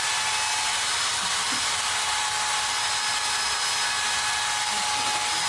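Electric drill with a mixing paddle running steadily in a bucket of glaze, with a steady whine over the churning. It is stirring back up the minerals that have settled to the bottom of the glaze suspension.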